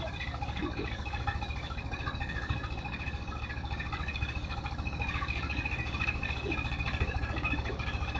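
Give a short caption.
A wooden river boat's engine running steadily with a fast, even low pulse, with water rushing and splashing along the hull.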